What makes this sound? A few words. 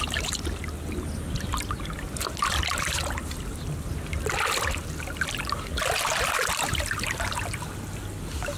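water splashing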